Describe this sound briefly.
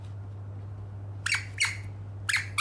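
Squeaker in a plush dog toy squeezed by hand, giving short, high squeaks in three quick groups of two or three.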